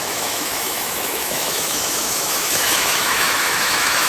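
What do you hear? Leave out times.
Shallow stream running over rocks, a steady rushing.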